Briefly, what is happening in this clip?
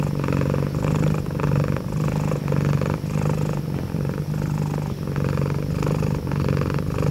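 Domestic tuxedo cat purring: a soft, steady, continuous purr of contentment while she is stroked.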